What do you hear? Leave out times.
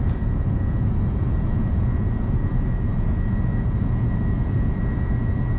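Airbus A330-200's turbofan engines at takeoff power, heard from inside the cabin over the wing during the takeoff roll.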